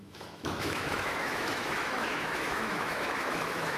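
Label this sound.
applause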